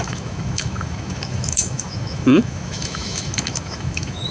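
Scattered small clicks of shellfish shell being handled and eaten, with one sharp crack a little under two seconds in. A short rising vocal sound follows about half a second later.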